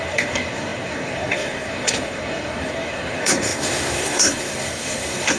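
Steel spatula clinking and scraping against an iron kadhai as vermicelli-coated potato nests shallow-fry, over a steady low sizzle of hot oil. About seven sharp clinks come at uneven intervals, the loudest a little past the middle.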